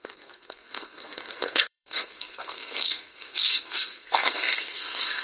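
Dry bean pods rustling and crackling as they are emptied from a sack onto a tarp: scattered rustles that thicken into a denser, continuous rustle near the end.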